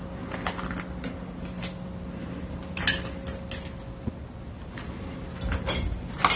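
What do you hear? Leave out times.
Footsteps crunching and scuffing over a debris-strewn floor: irregular clicks and crunches.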